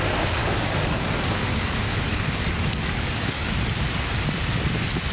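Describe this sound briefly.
Steady rush of fountain jets spraying and splashing into a stone basin, like heavy rain on water, over a low rumble of city traffic.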